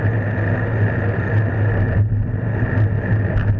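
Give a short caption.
Steady rumble of wind and road noise on a bicycle-mounted camera's microphone while riding, with a few faint ticks.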